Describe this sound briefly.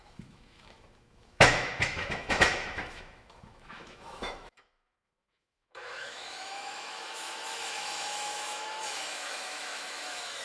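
Loud wooden knocks and thumps as a heavy fence post is handled and set on the saw.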